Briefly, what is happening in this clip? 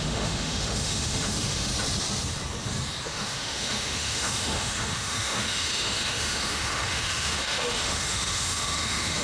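Canadian Pacific 4-6-2 steam locomotive No. 2317 rolling slowly.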